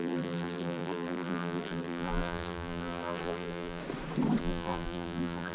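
Water sloshing and gurgling around the legs of someone wading a shallow stream, with scattered small clicks and a louder knock or splash about four and a half seconds in.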